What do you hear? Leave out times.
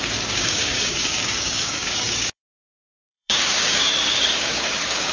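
Water pouring through a ceiling from pipes burst in a freeze. First it rains from ceiling light fixtures and splashes onto a hallway floor.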